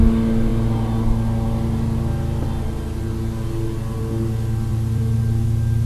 merkholtz, saint-barhelemy church, bells
At the church on a early summer saturday afternoon. The bells of the Saint- Barhelemy church and the sonorous sound of a lawnmower.
Merkholtz, Kirche Sankt Barthelemy, Glocken
Bei der Kirche an einem frühen Samstag Nachmittag im Sommer. Die Glocken der Sankt-Barthelemy-Kirche und der sonore Ton eines Rasenmähers.
Merkholtz, église, cloches
L’église, un samedi après-midi au début de l’été. Les cloches de l’église Saint-Barthélemy et le bruit intense d’une tondeuse à gazon.
Project - Klangraum Our - topographic field recordings, sound objects and social ambiences